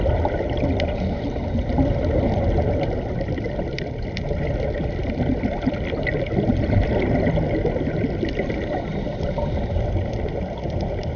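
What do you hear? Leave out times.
Muffled underwater rumble and gurgling of air bubbles streaming from hose-fed Sea Trek diving helmets, heard through an underwater camera housing: a steady, churning low noise with occasional faint clicks.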